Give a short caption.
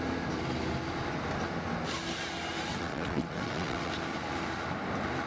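Ponsse Ergo forest harvester's engine and hydraulics running steadily under load while the harvester head feeds and delimbs logs.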